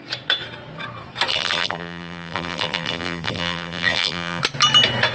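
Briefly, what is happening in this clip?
Metallic clinks and knocks from a rear brake drum being worked loose off its hub and pulled away, with brief ringing after the knocks.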